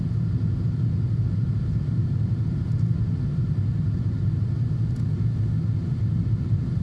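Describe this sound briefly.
Steady low rumble inside the cabin of a Boeing 777-200ER on approach: its General Electric GE90 engines and airflow heard from a window seat, with a few faint steady tones above the rumble.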